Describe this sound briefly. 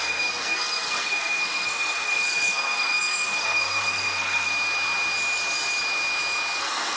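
Handheld electric leaf blower running steadily, a rush of air with a high whine over it, blasting water off a wet cast-iron LS 5.3 engine block.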